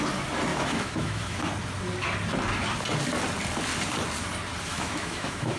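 Packaging being handled: cardboard and molded pulp packing trays scraping and knocking, and plastic bags crinkling. A louder rustle comes near the end.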